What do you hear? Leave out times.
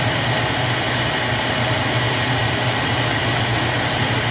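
Ender 3 V2 3D printer's cooling fans running steadily with a low hum. Over this come five sharp double clicks at irregular intervals as the rotary control knob is pressed to move through the screen menus.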